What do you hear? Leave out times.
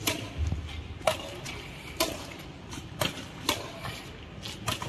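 Badminton rally.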